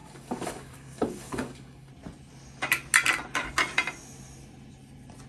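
Plastic measuring cups being handled: a few light knocks, then a quick run of sharp clicks and clatters about three seconds in as the nested cups knock together.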